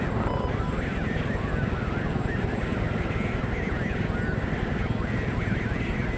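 Steady drone of an aircraft in flight: an even rumble with hiss that does not change.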